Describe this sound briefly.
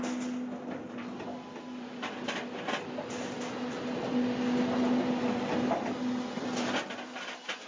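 Posch firewood processor and conveyor running with a steady machine hum, while split firewood clatters and knocks as it drops from the conveyor into the packing hopper and bin.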